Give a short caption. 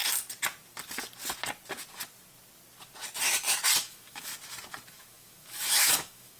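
A small fixed-blade knife with a D2 steel blade slicing through a sheet of paper in a sharpness test.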